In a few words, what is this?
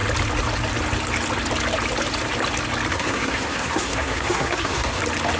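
sluice water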